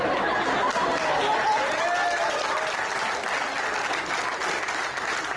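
Audience applauding, a dense patter of many hands clapping, with a few voices calling out over it in the first couple of seconds; the clapping eases off slowly toward the end.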